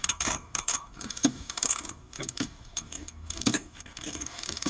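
Metal hand tools clicking and clinking irregularly, a socket and extension being worked down into a spark plug well.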